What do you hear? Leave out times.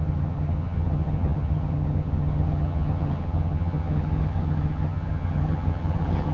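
Steady road noise inside a moving car's cabin at highway speed: an even low rumble of tyres and engine.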